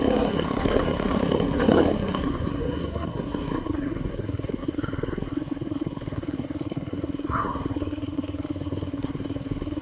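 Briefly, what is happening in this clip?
Yamaha YZ dirt bike engine running under load as it is ridden, its note rising and falling with the throttle.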